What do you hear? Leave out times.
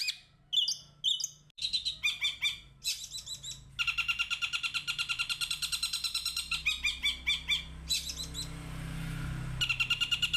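Long-tailed shrike (cendet) singing loudly.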